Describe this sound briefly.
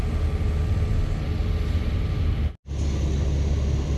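Steady low drone of a bus's engine and road noise heard from inside the cabin while it drives.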